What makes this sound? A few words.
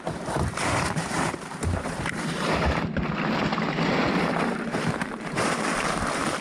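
footsteps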